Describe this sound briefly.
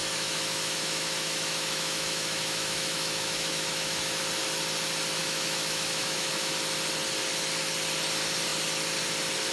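SunJoe electric pressure washer running steadily, its motor and pump humming under the hiss of a 15-degree water jet blasting grime off a concrete sidewalk from a few inches away.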